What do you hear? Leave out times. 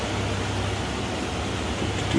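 Steady low hum of laboratory equipment.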